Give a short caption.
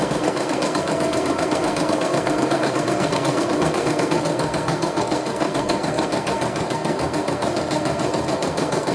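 CNY E960 computerized embroidery machine running, stitching out a design with a fast, steady needle rhythm.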